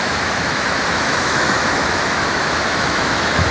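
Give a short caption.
Small sea waves washing up onto a sandy beach, a steady rush of surf.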